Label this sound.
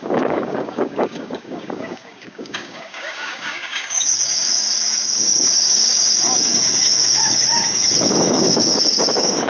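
squeal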